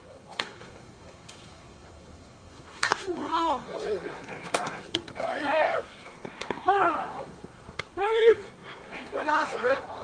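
A sharp crack of a slowpitch softball bat meeting the ball. From about three seconds in, several players shout and yell loudly as the ball is in play.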